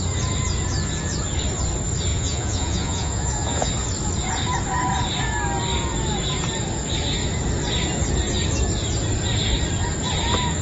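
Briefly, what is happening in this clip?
Roosters crowing faintly a few times, over a steady chorus of insects, a high drone with fast even pulsing, and a low steady rumble of background noise.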